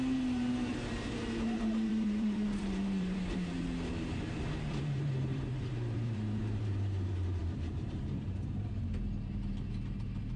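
BMW E30 320is's S14 four-cylinder engine heard from inside the cabin, its revs falling as the car slows, then settling into a low steady run about nine seconds in. A few light clicks come near the end.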